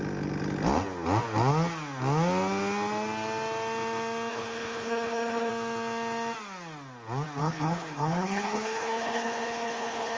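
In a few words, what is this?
chainsaw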